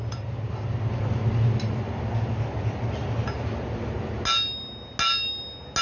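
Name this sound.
hammer on anvil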